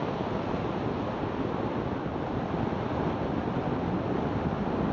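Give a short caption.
Steady rush of wind and road noise from a 2002 BMW E46 330Ci cruising at an even pace, with wind buffeting the camera's microphone. No engine note stands out over the noise.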